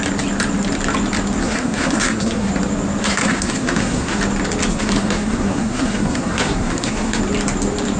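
Soup poured from a foil-lined takeaway packet into glass bowls: liquid trickling and splashing, with the foil packet crinkling in the hands in short crackles, over a steady low hum.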